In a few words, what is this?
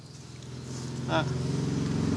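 vehicle engine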